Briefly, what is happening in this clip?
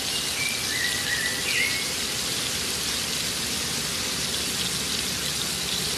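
Hot oil sizzling steadily as food fries.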